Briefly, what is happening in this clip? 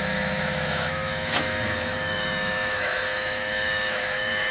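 Philips Norelco MG9000 Prestige cordless trimmer with a 1 mm guard running with a steady, high-pitched buzz as it cuts short hair close to the scalp.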